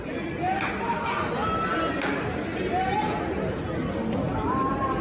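Spectator chatter and scattered shouts from a crowd in a gymnasium, with a sharp click about two seconds in.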